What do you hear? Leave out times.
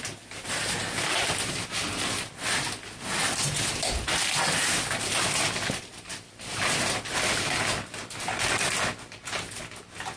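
Plastic wrapping and bubble wrap rustling and crinkling in irregular stretches, with scattered clicks and knocks from handling the folding e-bike's frame.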